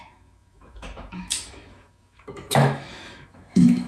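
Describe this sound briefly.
Soft gulps and small mouth clicks of someone drinking from a plastic tumbler.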